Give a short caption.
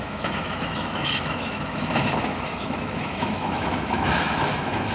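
Airbus A350-900's Rolls-Royce Trent XWB turbofans on approach overhead.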